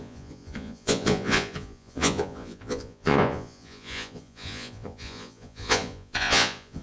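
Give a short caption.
Screwdriver and needle-nose pliers clinking and scraping against a Senco stapler's magazine while the hinge screw is worked out and the rail cover is removed. Irregular sharp clicks and clanks.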